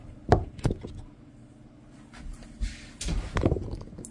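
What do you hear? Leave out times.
Soft handling knocks and thuds.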